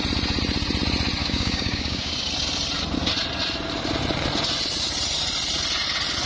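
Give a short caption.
Large sawmill circular saw blade ripping through mahogany logs: a steady high whine over a continuous low rumble.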